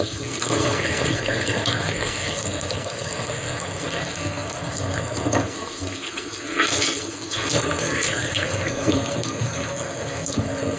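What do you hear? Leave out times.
Kitchen faucet running steadily into a stainless steel sink while a microfibre cloth is rinsed under the stream by hand.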